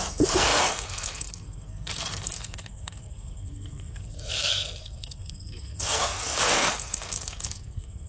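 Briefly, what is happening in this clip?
Handfuls of blue silica gel beads for a transformer breather being scooped and poured by hand into a glass jar.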